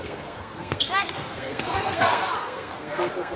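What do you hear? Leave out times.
Players and spectators shouting and calling out, echoing in a sports hall, with a few sharp thuds of the ball being kicked and bouncing on the wooden floor.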